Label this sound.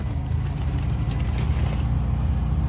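vehicle engine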